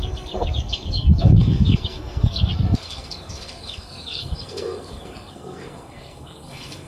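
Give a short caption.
Chickens and chicks: a dense run of rapid, high chick peeps with the odd cluck, over several loud bursts of low rumble in the first two thirds, after which it all goes quieter.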